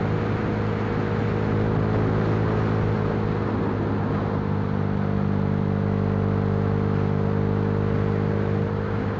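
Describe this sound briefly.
Yamaha Lagenda 115Fi's single-cylinder four-stroke engine running while riding, over a steady rushing noise.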